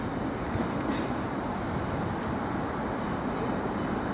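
Bogie hopper wagons of a freight train rolling past: a steady rumble of wheels on rail, with a brief high squeal about a second in.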